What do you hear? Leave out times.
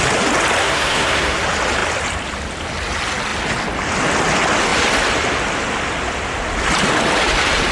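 Small waves breaking and washing up onto a sandy beach.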